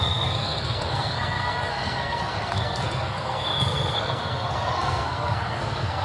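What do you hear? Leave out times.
Volleyball rally in a large echoing gym: the ball is struck several times, and sneakers squeak briefly on the court, with voices of players and spectators underneath.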